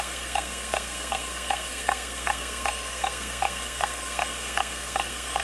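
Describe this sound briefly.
IBM 0665-53 MFM hard drive running.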